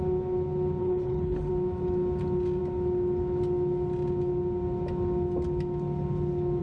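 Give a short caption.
Airbus A319's jet engines at idle thrust, heard inside the cabin: a steady whine over a deep rumble while the airliner taxis and turns on the runway before the take-off roll.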